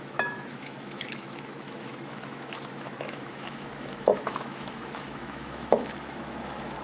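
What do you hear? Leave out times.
A hand mixing flour and salted water into a sticky dough in a glass bowl: irregular short wet squishes, one at a time, over a steady faint hiss.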